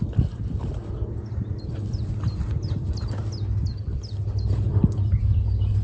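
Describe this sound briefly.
Dogs rolling and playing in grass.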